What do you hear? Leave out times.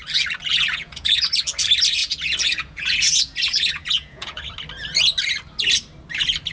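A flock of budgerigars chattering and warbling without a break, many short chirps and squawks overlapping one another.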